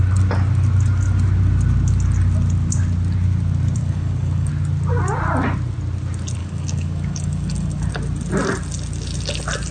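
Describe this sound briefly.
Hot sugar syrup poured from a saucepan in a thin stream into a stainless steel mixer bowl, dripping and trickling, with a few small knocks. A steady low hum runs underneath.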